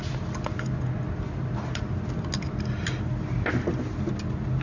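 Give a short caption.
Needle-nose pliers clicking and tapping against a copper wire and the screw terminal of a plastic light-fixture base while the neutral wire is bent into place: a handful of sharp, scattered ticks over a steady low hum.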